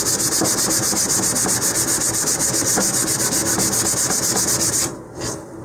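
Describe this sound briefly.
150-grit sandpaper rubbed briskly back and forth over the flat faces of balsa fins still held in their sheet: a fast, steady scratching. It comes in four stretches with short pauses between.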